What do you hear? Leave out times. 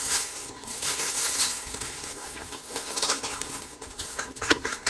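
Close-miked eating sounds: irregular chewing, slurping and sucking.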